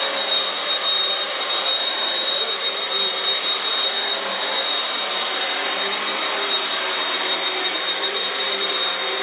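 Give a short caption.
Vax U87 (Power 7) 2200-watt bagless upright vacuum cleaner running steadily while vacuuming carpet: a constant rush of air and motor with a high steady whine on top.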